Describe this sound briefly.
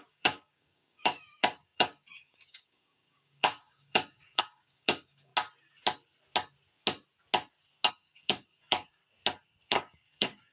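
Steady hammering.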